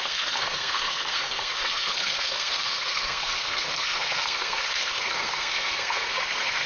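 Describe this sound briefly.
Small mountain stream splashing and trickling over rocks and down a little cascade.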